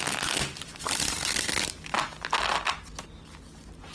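A deck of tarot cards being shuffled by hand: a loud riffle at the start, then softer shuffling with a few sharp card clicks, dying away near the end.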